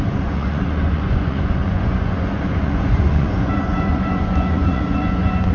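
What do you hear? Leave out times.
Diesel locomotive of an approaching TasRail freight train, its engine a steady low drone.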